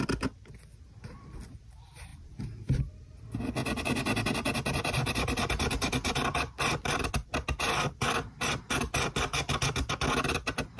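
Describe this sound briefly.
Felt-tip marker scratching across paper in short, irregular strokes as words and lines are drawn.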